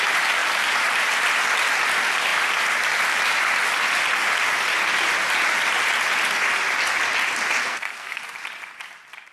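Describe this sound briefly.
Audience applauding.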